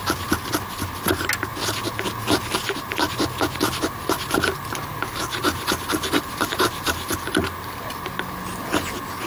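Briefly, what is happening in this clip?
Knife blade of a Sheffield 12-in-1 hatchet multi-tool shaving curls off a wooden stick.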